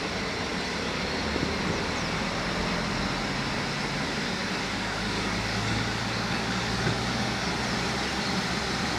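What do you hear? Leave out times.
A steady mechanical rumble under an even hiss.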